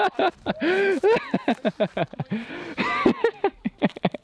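People's voices in excited, wordless exclamations, with a quick run of short sharp sounds near the end.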